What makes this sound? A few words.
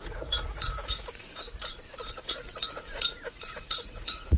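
cow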